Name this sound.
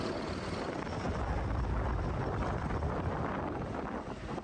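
wind noise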